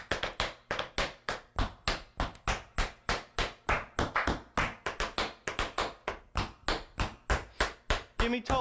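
Tap shoes striking a wooden floor in a rapid, steady rhythm of sharp taps, several a second, as tap-dance warm-up footwork.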